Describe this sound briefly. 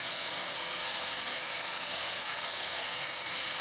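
Machining spindle on a KUKA KR125 industrial robot arm running at speed.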